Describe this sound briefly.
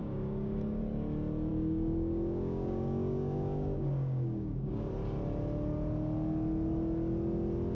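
Chevrolet Camaro engine breathing through Speed Engineering long-tube headers, heard from inside the cabin, pulling hard at part throttle.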